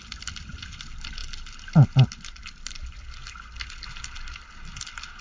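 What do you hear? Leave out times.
Muffled underwater sound picked up by a camera in a waterproof housing: a low rumble under a steady faint hum, dotted with small scattered clicks.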